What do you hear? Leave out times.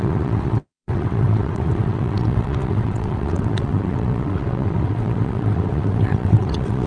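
Steady low road and engine rumble heard from inside a car's cabin while driving at highway speed.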